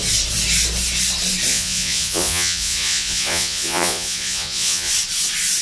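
Rhythmic scraping rasp, about five strokes a second, from hand work at a consumer unit's earth terminal bar while a wire is fitted.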